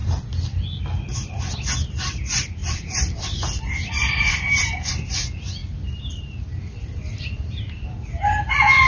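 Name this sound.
painting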